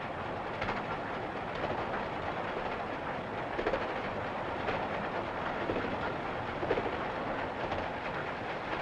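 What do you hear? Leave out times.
Steam locomotive running at speed, heard from the cab: a steady rumble and rattle of wheels and running gear, with a few sharp clicks of the wheels over rail joints.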